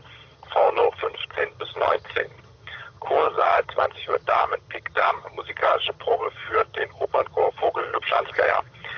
theatre st. gallen
automatic daily announcement about schedule for shows and rehearsals.
recorded june 30th, 2008.
project: "hasenbrot - a private sound diary"
Saint Gallen, Switzerland